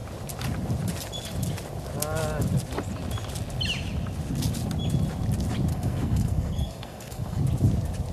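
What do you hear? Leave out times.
Hoofbeats of a horse cantering on sand arena footing.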